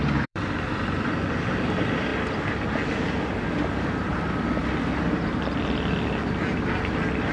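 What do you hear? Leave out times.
A large flock of domestic ducks quacking in a busy, overlapping chorus.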